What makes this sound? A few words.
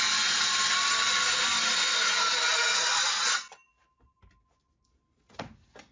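circular saw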